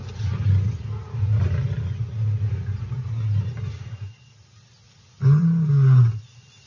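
Lions growling in a fight, a continuous low, pulsing growl for about five seconds. After a short pause, one loud drawn-out call that rises and then falls in pitch.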